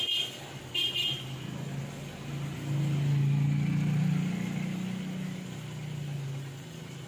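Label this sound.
vehicle horn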